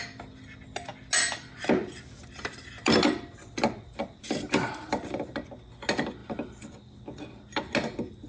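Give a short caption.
Irregular metallic knocks and clunks as the unbolted but stuck water pump on a Chrysler 3.8 L V6 is wiggled by hand against the engine and frame. The background hum cuts off abruptly late on, and fast, light clicking follows.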